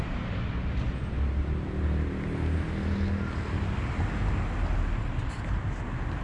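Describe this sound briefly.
Steady vehicle road noise.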